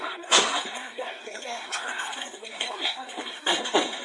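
Two sharp impacts of a wrestler's body hitting the wrestling ring mat, the first and loudest about half a second in, the second near the end, over crowd chatter.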